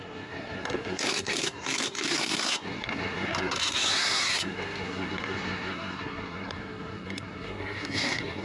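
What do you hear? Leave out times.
Cordless impact wrench hammering on a car wheel's lug nuts in four bursts.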